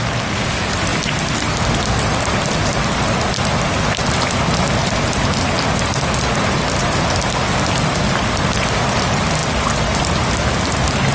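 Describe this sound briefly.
Steady rain falling on wet grass, puddles and trees, with a scatter of sharp ticks from individual drops landing close by. No thunder.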